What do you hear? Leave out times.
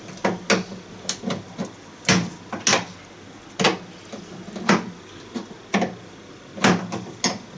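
Irregular metallic clinks and clatter of wrenches working the brass flare nuts on an air conditioner outdoor unit's service valves, as the copper refrigerant lines are tightened.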